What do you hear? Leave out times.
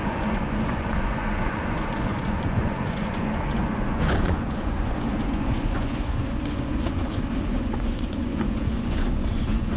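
Steady wind rush on a handlebar-mounted action camera and tyre noise from a bicycle riding along a city street, with road traffic alongside.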